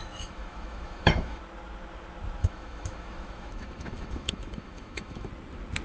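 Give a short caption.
A metal fork clinking and scraping against a ceramic plate while mashing boiled potatoes, in scattered light clicks.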